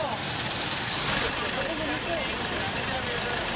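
Street ambience: a steady hum of road traffic, with people talking faintly in the background. About a second in, a short rush of hiss rises over it.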